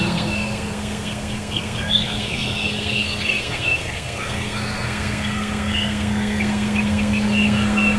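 Wild turkeys gobbling in the distance, over many short high bird chirps throughout and a steady low hum.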